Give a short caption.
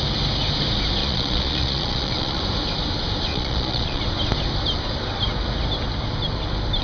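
Nestling American robins cheeping.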